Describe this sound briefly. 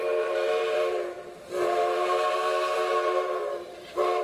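Narrow-gauge steam locomotive whistles over hissing steam.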